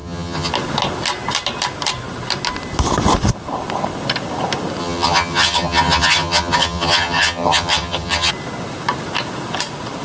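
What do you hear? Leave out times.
Irregular light metallic clicks and clacks of a Powerglide automatic transmission's internal shift linkage (manual lever, parking pawl and detent spring) being worked by hand.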